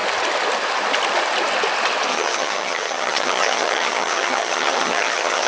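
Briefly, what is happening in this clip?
A mountain stream running steadily.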